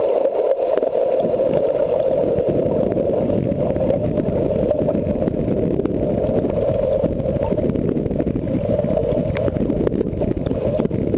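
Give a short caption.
Muffled underwater noise picked up by a submerged camera: a steady hum.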